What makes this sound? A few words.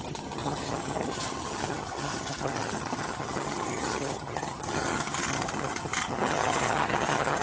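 motorcycle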